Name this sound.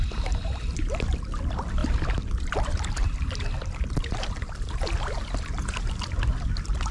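water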